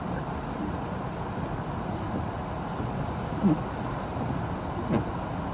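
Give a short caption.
Steady road and tyre noise of a car driving on a snow-covered highway, heard from inside the car.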